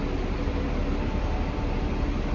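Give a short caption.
Steady low rumble of a Hong Kong double-decker tram and the street traffic around it, heard from the tram's upper deck.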